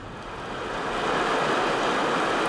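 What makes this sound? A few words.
rain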